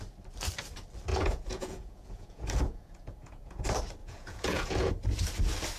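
Plastic shrink wrap crinkling as it is torn off a cardboard box, then the box being cut open with a box cutter and handled. It comes as short crackles and knocks about a second apart, with quieter rustling between.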